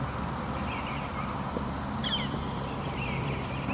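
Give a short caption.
Birds chirping in many short, scattered calls over a steady low rumble.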